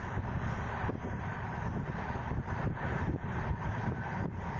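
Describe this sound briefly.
Passenger train coach running at speed, heard through an open barred window: a steady loud rumble of wheels on rail, broken by frequent sharp clacks.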